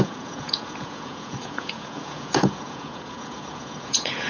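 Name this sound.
computer mouse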